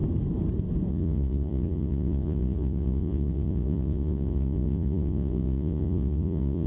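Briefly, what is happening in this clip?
Steady low rumble inside the cabin of a Boeing 737-800 in flight just after takeoff: its CFM56-7B engines and the airflow past the fuselage.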